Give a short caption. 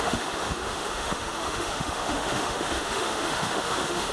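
Shallow river rushing and splashing over rocks, a steady, even water noise with two brief drop-outs.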